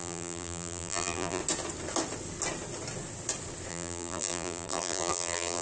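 Snacks frying in oil in a pan, turned and stirred with a utensil: a run of sharp knocks of the utensil against the pan, then a busier stretch of sizzling and scraping near the end.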